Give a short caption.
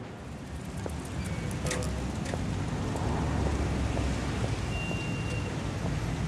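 City street ambience: a steady low rumble of traffic.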